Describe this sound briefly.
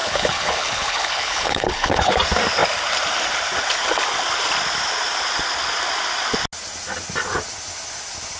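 Shallow river running over a pebble bed, a steady gurgling flow. A few loud splashes from wading through it stand out.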